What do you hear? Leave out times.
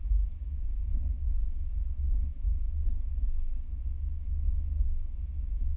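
Low, steady rumble of a Dodge V8 car heard from inside the cabin as it rolls along slowly at low revs.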